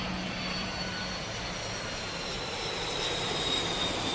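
Twin-engine wide-body jet airliner passing low on final approach: steady turbofan engine noise with a high whine that slowly falls in pitch, growing a little louder near the end.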